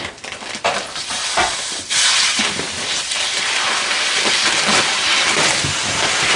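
Clear plastic wrapping on a vacuum-packed memory foam mattress crinkling and crackling as it is cut open with scissors. It starts as a few sharp crackles and becomes a steadier crackly hiss from about two seconds in.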